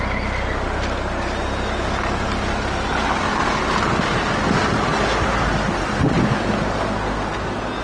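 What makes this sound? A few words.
engine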